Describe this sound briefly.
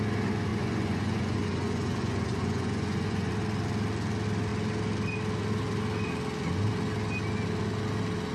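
Engine of a truck-mounted recovery crane running steadily under load as it hoists an overturned tanker truck.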